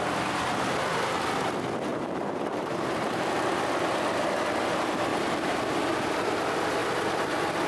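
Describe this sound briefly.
2013 Ram 1500 pickup's engine idling steadily, heard close up at the open engine bay.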